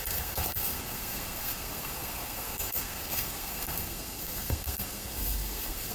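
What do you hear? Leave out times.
A few faint, scattered clicks from a computer keyboard and mouse as code is selected and typed, over near-silent room tone.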